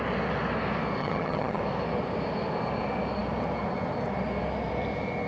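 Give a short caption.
Steady running noise of a TaxiBot towing tractor pulling an Airbus A320-family airliner, under a low, unevenly pulsing rumble.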